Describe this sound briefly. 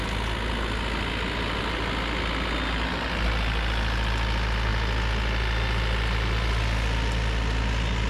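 Heavy machine's engine running steadily at a constant speed, with a strong low drone throughout.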